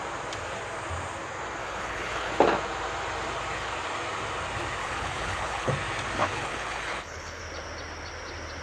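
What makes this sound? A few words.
hoe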